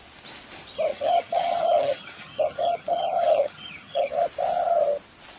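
A dove cooing three times: each phrase is two short notes and then a longer held note. Another bird gives faint short, falling chirps over it.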